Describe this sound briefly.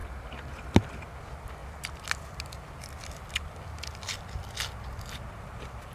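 A person eating giant octopus tentacle with fresh vegetables: biting and chewing, with scattered crisp snaps and clicks.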